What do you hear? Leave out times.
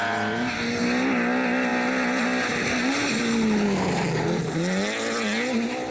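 Rally car engines revving hard in turn, their pitch swinging up and down with throttle and gear changes.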